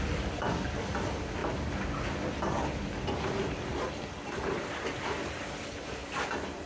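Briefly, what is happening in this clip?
Pork frying in a wok, with a spatula stirring and scraping against the pan in irregular strokes over a steady sizzle.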